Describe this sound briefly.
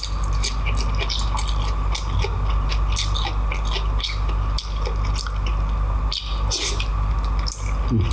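Close-miked wet eating sounds: chewing, lip-smacking and sticky, squishy mouth noises on sauce-coated oxtail and beef tripe, coming irregularly over a steady low hum.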